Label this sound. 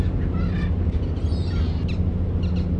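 gull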